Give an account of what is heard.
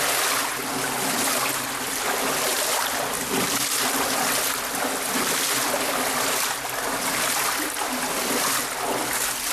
Soundscapes > Nature
A recording of me wading through water in a small tunnel.
ambience, field, flowing, Re, recording, wading, water